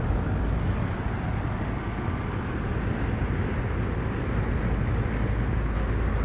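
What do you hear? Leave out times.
A 5-ton 2015 Lennox T-Class central air conditioner condensing unit running steadily in cooling mode: the condenser fan blowing air over the coil and the compressor giving a low, even hum.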